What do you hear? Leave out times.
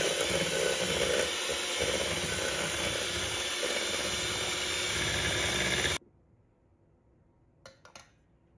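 Black+Decker electric hand mixer running steadily, its beaters whirring through a crumbly mixture in a stainless steel bowl.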